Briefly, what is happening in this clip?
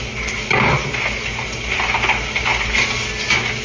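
Kitchen handling at a stovetop: a run of sharp knocks and clatters as cookware and packages are picked up and set down.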